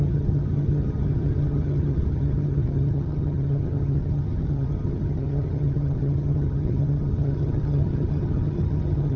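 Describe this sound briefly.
Turboprop airliner's engines and propellers droning steadily, heard from inside the passenger cabin during the climb: a loud, even low hum with a steady tone above it.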